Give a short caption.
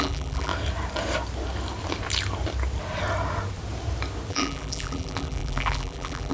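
Close-miked eating: biting and chewing raw green vegetables with crisp crunches, the mouth sounds coming as irregular clicks.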